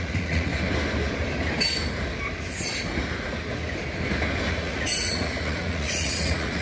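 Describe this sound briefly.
Covered grain hopper cars of a freight train rolling past.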